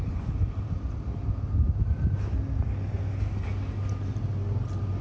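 Street traffic: a steady low rumble of passing cars.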